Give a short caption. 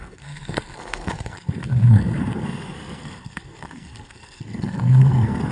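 Underwater.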